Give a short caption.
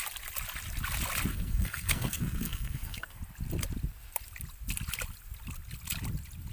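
Hands squelching and sloshing through wet mud and shallow water, in irregular bursts, over a steady low rumble of wind on the microphone.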